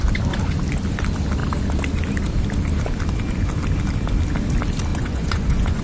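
Cats crunching dry kibble from dishes: faint, irregular crunching clicks.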